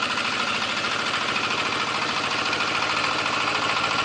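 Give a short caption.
Boat engine running steadily, a continuous mechanical drone with no change in speed.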